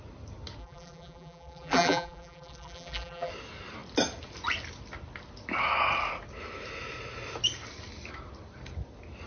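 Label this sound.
ladle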